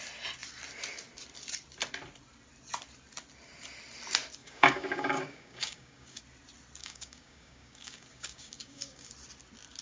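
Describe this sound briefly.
Scissors snipping a thin strip to make a small pin, with light handling and crinkling between the cuts.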